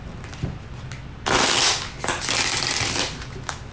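A deck of reading cards being shuffled by hand: quiet at first, then a short loud flurry of cards about one and a half seconds in, followed by softer rustling shuffles with a few small snaps.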